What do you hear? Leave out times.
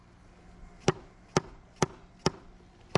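A rubber mallet repeatedly tapping a marble paver down to seat it snug in its bed.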